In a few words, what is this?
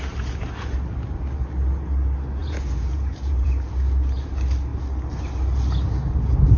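soil handling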